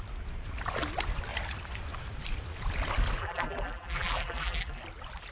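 Shallow lake water splashing and sloshing around a wading angler's hands and legs, over a constant low rumble. It fades out near the end.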